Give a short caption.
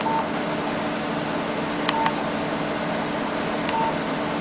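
Nokia 8600 Luna keypad tones as its menu is scrolled.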